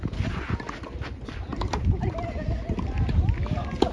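Footsteps and shuffling of tennis players on a sand-dressed artificial grass court, a string of short taps and scuffs, with faint voices in the distance.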